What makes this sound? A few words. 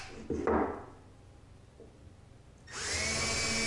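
cordless drill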